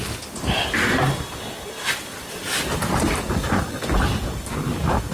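Workbench handling noise: a series of irregular clicks, knocks and light scrapes as parts are moved around.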